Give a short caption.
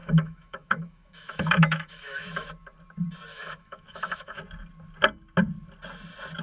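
Small fishing boat sitting on calm water: water lapping against the hull.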